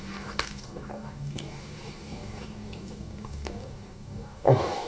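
Close-miked eating sounds: a plastic fork scraping through food in a styrofoam container and chewing, faint, with a few small clicks. A short, louder mouth sound comes near the end.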